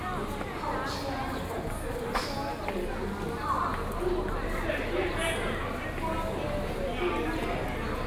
Taitung Station, Taiwan - Station hall
Travelers to and from the Station hall, Messages broadcast station, Binaural recordings, Zoom H4n+ Soundman OKM II
18 January, 10:53